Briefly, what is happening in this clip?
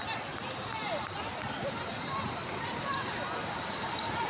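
Basketball game sounds in a large reverberant hall: a basketball bouncing on the hardwood court, with a constant background of voices from players and spectators.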